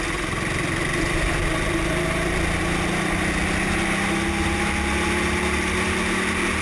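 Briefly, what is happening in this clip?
Kart engine heard from onboard, its pitch climbing steadily along the straights and dropping off as the throttle lifts for corners.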